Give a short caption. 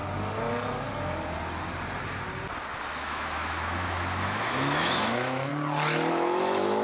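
BMW M5 F90's twin-turbo 4.4-litre V8, tuned to about 750 hp, accelerating hard.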